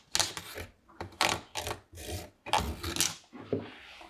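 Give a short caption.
Close handling noises on a knife sharpener's parts: light clicks and knocks as pliers seat a small pinion gear in the housing.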